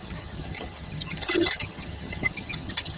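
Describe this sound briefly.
Irregular metallic clinks, taps and ticks of hand tools and engine parts being handled while an engine is taken apart, with a few sharper knocks among them.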